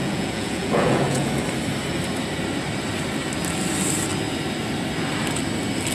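Clear plastic bag rustling and crinkling as paper rolls are slid into it and the bag is handled, in short bursts about a second in and again near four seconds, over a steady background hum.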